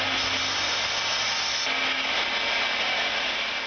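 Machine-driven abrasive wheel grinding a square steel tube: a steady, hissing grind of metal against the wheel, its highest part easing off a little about two seconds in.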